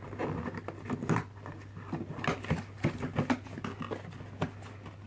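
Small cardboard box being opened by hand: flaps pulled apart and the contents handled, a scatter of faint clicks and cardboard rustles.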